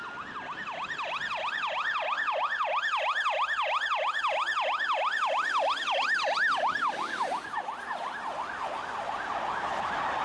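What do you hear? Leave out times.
Police car sirens passing.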